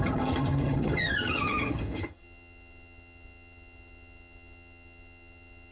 Sound effects > Other mechanisms, engines, machines
DOORHydr-Samsung Galaxy Smartphone, CU Automatic Door, Open, Close, Creaks Nicholas Judy TDC
An automatic door opening and closing with creaks. Recorded at Bon Secours St. Mary's Hospital.
open, squeak, foley, door, automatic, creak, Phone-recording, close